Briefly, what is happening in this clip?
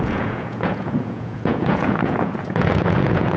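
Fireworks display.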